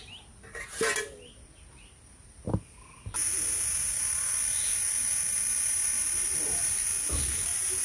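A steel spoon clinks and scrapes against a steel cooking pot as rice is scooped out, with a couple of short ringing knocks. About three seconds in, a steady high-pitched insect drone starts abruptly and carries on.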